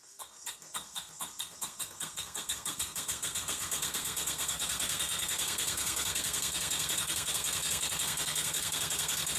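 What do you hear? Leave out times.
Stuart 5A model steam engine starting up and running.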